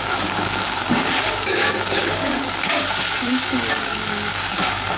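Hot Manchurian gravy sizzling steadily in a non-stick wok as fried cabbage balls are tipped in from a glass bowl, with a few sharp knocks from the bowl and spoon against the pan.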